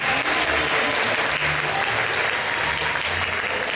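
Audience applauding: a steady, dense patter of many hands clapping at the close of a skating routine.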